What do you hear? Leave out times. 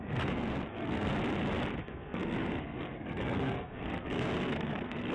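Loud, gusting wind rushing over the onboard camera microphone of a model aircraft in flight, surging and easing as the plane banks.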